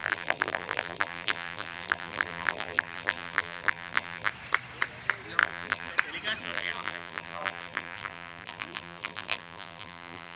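Steady rhythmic hand clapping, about three claps a second, stopping shortly before the end, with voices talking faintly behind it.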